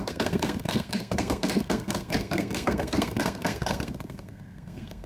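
A drum roll of rapid taps, many a second, that stops about four seconds in.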